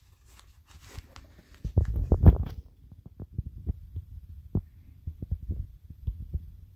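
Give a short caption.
Handling noise: irregular low thumps and rubbing as a sneaker is held and fingered right up against the phone.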